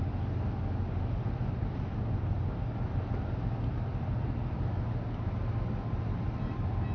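Steady low engine rumble from a large container ship under way, with no change in level.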